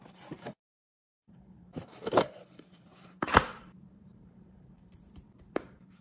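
Cardboard packaging being handled: card and paperboard inserts rustling and scraping, with a few sharp clicks and knocks, the loudest about three and a half seconds in.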